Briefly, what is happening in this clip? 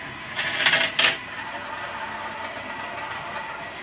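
Marbles rolling along plastic twin-rail roller-coaster track, a steady light rolling rattle.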